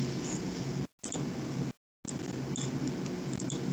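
A few faint, sharp computer clicks over a low steady hum. The background cuts out abruptly twice, briefly.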